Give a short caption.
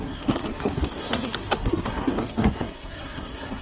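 Mountain bike descending fast on steep, dry, rough singletrack: a continuous clatter of tyres over dirt, rocks and roots, with a steady low rumble and irregular knocks from the bike rattling over the bumps.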